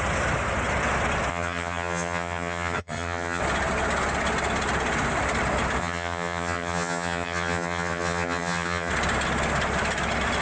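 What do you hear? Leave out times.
Swaraj 834 XM tractor's diesel engine powering a Malwa thresher.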